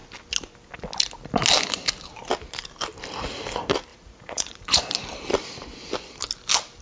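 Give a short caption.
Crisp hard-shell corn taco shells being bitten and chewed close to a clip-on microphone: scattered sharp crunches and wet chewing.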